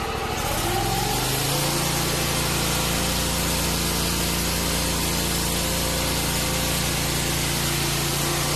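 Briggs & Stratton Vanguard 35 hp V-twin engine on a high-pressure drain-cleaning washer revving up from idle about half a second in, then running steadily at high RPM under the pump's load. A steady hiss of the high-pressure water jet from the hose nozzle comes in with it.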